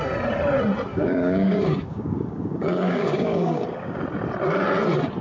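Two male lions roaring together: a run of short roars, about one a second.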